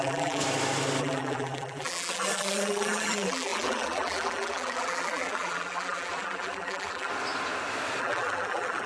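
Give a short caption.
Diesel freight locomotives running in the rail yard.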